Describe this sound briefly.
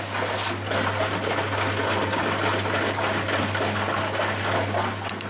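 Ardo A 500L washing machine in the main wash of a 60° cotton cycle after heating: the drum motor hums steadily while the soapy laundry tumbles and sloshes, with a few sharp clicks.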